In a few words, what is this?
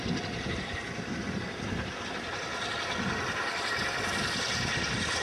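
steam train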